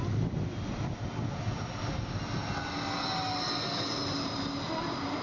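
Light-rail tram (Bombardier Flexity 2) passing close by, with a steady high whine setting in about halfway through as it draws level. Wind buffets the microphone at the start.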